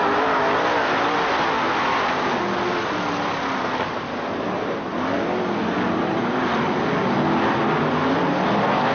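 Pack of dirt late model race cars running on the track, several V8 engines at once, their pitch rising and falling as they go by and throttle through the turns.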